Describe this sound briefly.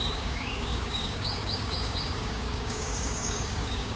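Steady heavy rain with birds calling over it again and again.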